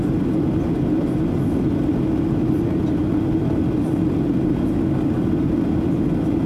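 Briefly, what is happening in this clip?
Steady cabin noise of a Boeing 737-800 in descent, heard from a window seat beside the wing: its CFM56-7B engines and the airflow make an even, unbroken drone with a strong low hum.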